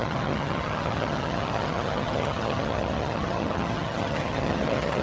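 Model trains running on the layout's track, making a steady rolling noise of wheels on rails with a motor hum underneath.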